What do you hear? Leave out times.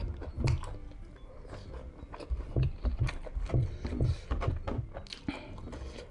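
Close-miked chewing and crunching of crispy breaded chicken nugget with rice, eaten by hand, with irregular mouth clicks and smacks throughout.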